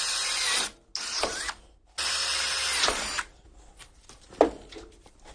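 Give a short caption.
Electric drill boring a hole through a steel angle clamped in a vise.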